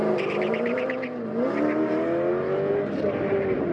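Car engines accelerating hard on a drag strip, the pitch climbing and dropping back at upshifts about one and a half and three seconds in. A quick run of short high chirps comes in the first second or so.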